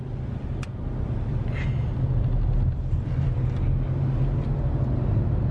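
Car cabin noise while driving: a steady low engine and road rumble that builds over the first couple of seconds as the car picks up speed, with a few faint clicks near the start.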